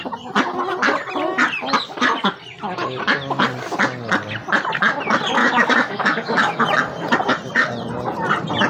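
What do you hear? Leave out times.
A flock of chickens and ducks feeding on rice: clucking and other bird calls over a dense, rapid clicking of beaks pecking at the ground.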